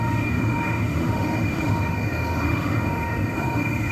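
Double-stack intermodal container train rolling past close by: a steady rumble of the well cars' wheels on the rails, with a steady high-pitched ringing tone over it.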